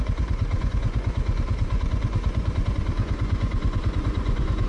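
Motorcycle engine running steadily at low revs while being ridden, its exhaust beating in an even pulse of about ten beats a second.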